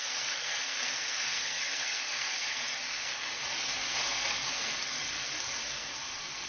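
Steady sizzling hiss as boiled milk is poured into a hot pan of freshly roasted vermicelli, nuts and dried fruit; the hiss slowly dies down toward the end as the pouring stops.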